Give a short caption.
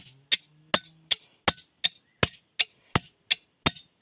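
Hand hammer striking a steel chisel held on a stone slab.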